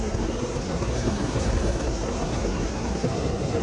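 Steady rushing noise of a heavy torrent of floodwater churning into white spray.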